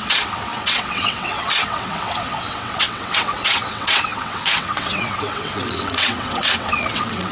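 Single-lens reflex camera shutter clicking, about ten single clicks spaced unevenly, with faint bird chirps in the background.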